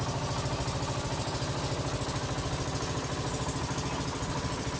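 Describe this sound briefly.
Engine of a motorized outrigger boat running at a steady speed, a fast, even putter.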